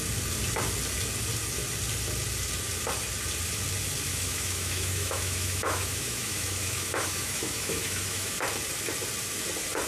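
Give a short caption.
A wooden spoon knocks and scrapes as chopped onion is pushed off a plastic cutting board into a pot of hot oil and browned garlic.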